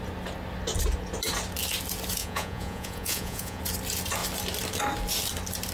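Light clinks and taps of dishes and cutlery handled while eating, scattered and irregular, the sharpest about one and a half seconds in, over a faint steady hum.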